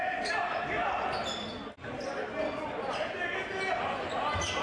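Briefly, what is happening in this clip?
Live basketball game sound in an echoing gym: spectators' and players' voices mix with a ball dribbling on the hardwood.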